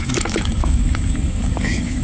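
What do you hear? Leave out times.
Live snakehead and climbing perch flapping and slapping wetly against each other in a plastic bucket.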